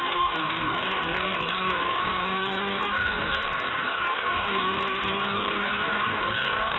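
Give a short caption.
Renault Clio Williams rally car's 2.0-litre four-cylinder engine at high revs, heard loud from inside the cabin. Its pitch dips and climbs again a few times as the car shifts and lifts through the bends.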